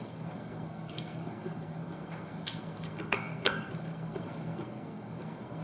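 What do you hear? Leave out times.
Close-up eating sounds of a seafood boil with king crab: scattered sharp wet clicks and smacks from chewing, and from handling crab shell and meat by hand. A faint low steady hum lies underneath.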